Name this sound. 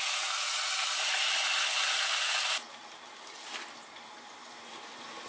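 frying food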